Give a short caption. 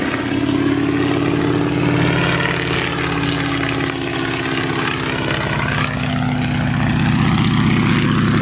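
Stearman biplane's engine and propeller droning steadily as it flies past.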